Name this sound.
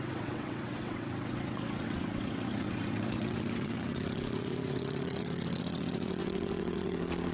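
engine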